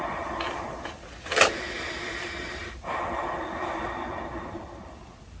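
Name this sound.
breathing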